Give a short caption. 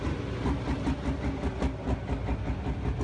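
A pulling tractor's engine running loud.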